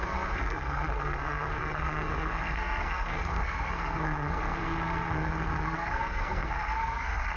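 TM K9C 125cc two-stroke KZ kart engine running at high revs on track, its pitch easing down as the kart slows for a corner and climbing again near the end as it accelerates out.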